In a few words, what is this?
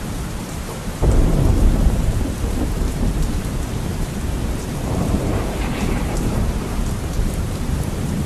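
thunderstorm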